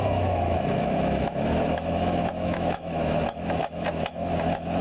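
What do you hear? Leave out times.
Can-Am 650 XMR ATV's V-twin engine running on the move, its speed rising and falling, with sharp knocks and rattles from the bumps.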